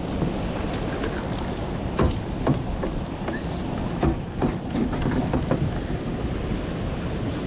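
Suzuki outboard engine idling steadily with wind and water noise over the boat, broken by several sharp knocks and clunks between about one and a half and five and a half seconds in.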